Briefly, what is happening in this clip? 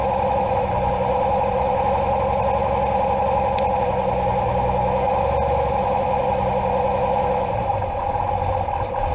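Turbocharged 1966 Austin-Healey 3000 MkIII rally car engine idling steadily, heard from inside the open cabin.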